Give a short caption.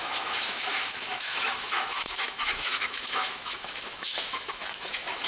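A German shepherd-type dog searching, panting and sniffing, with scattered light clicks and rustles as it noses among cardboard boxes and moves across a concrete floor.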